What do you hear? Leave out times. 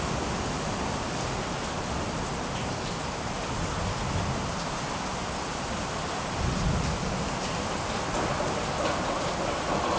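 Heavy rain pouring down steadily in a short, intense storm.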